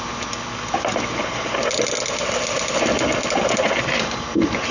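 Homemade static grass applicator being shaken over glued scenery: a rustling patter of grass fibres through its mesh strainer, with a fast run of sharp crackling ticks from about two seconds in that lasts about two seconds, and a couple of single soft knocks.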